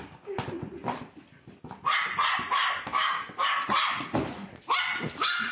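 Dog barking excitedly in a quick run of about six high-pitched barks from about one and a half seconds in, then three more near the end, with a few knocks and scuffs of a cardboard box being pawed across a wooden floor before the barking.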